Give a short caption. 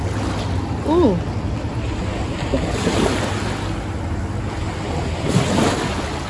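Wind buffeting the microphone over the rush of river water at the shallow, stony bank, rising and falling in slow swells.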